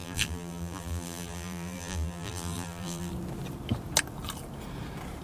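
A person chewing a mouthful of burger close to a clip-on microphone, with a few small, sharp mouth clicks now and then.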